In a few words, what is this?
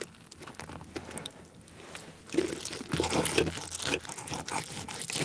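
pouring drink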